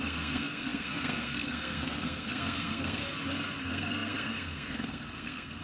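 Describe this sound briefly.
Many dirt bike engines running and revving together at once, a dense, wavering mix of engine notes.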